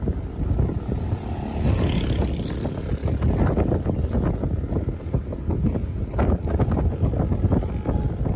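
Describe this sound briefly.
Wind buffeting the microphone of a camera riding on top of a moving vehicle: a loud, steady low rumble with constant gusty flutter, over the vehicle's road noise.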